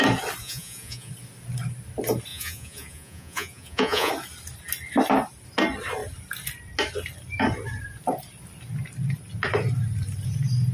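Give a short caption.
Wooden spatula knocking and scraping against a frying pan while whole shrimp in sauce are stirred, in irregular clicks and taps.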